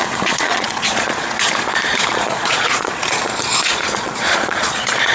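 Footsteps on a paved path, a quick, uneven run of light scuffs and taps as people walk.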